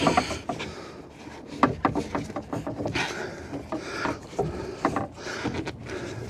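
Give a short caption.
Foam-insulated copper refrigerant lineset being pushed and bent by hand against wooden boards: irregular rubbing and scraping with many small knocks and clicks.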